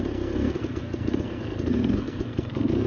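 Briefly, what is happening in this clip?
KTM dirt bike engine riding a rocky forest single track, its pitch rising and falling constantly with the throttle, over frequent knocks and clatter from the bike bouncing over rocks.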